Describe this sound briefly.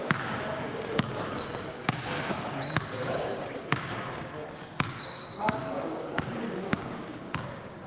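Basketball game on a hardwood gym floor: a ball bouncing repeatedly as it is dribbled, sneakers squeaking in short high chirps, and players' voices calling out.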